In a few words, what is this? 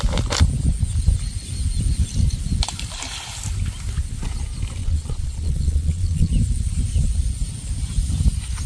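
plastic sack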